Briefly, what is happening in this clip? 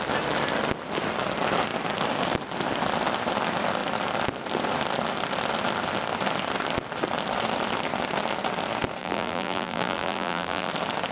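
Firecrackers going off in a dense, unbroken crackle.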